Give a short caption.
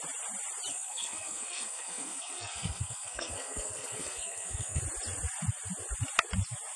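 Steady high-pitched insect buzz in the bush.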